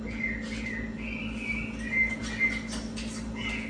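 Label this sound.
chopi blackbird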